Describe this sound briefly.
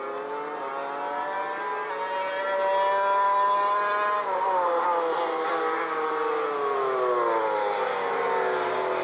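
MotoGP racing motorcycle engines on track, their pitch climbing and dropping again and again through gear changes.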